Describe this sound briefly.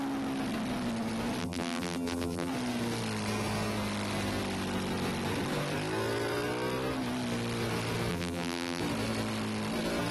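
Motorcycle engine heard on board at racing speed, its pitch climbing repeatedly as it accelerates and dropping at each gear change, over a heavy rush of wind noise.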